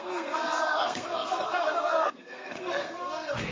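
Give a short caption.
Several men shouting and yelling over boxing-glove sparring.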